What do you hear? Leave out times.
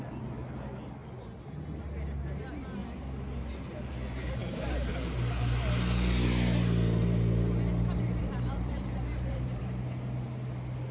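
A motor vehicle passes close by on the road.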